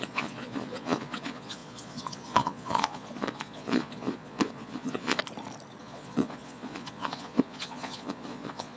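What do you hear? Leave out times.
Close-miked crunching and chewing of brittle baked clay pieces coated in a creamy paste, with sharp, irregular crackles from the mouth throughout.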